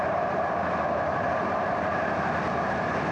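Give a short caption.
A DART light rail train running at speed, heard from inside the passenger car: a steady rumble and hum with faint high tones that drift slowly in pitch.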